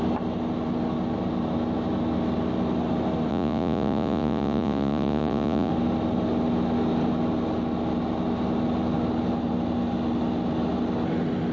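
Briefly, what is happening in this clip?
Cessna Skyhawk II's four-cylinder piston engine and propeller holding a steady drone in cruise, heard from inside the cabin.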